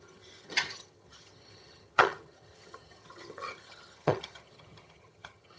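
Die-cast starship models and a plastic display stand being handled on a wooden table: four separate light knocks and clacks, the loudest a little over two seconds in, with faint rubbing between them.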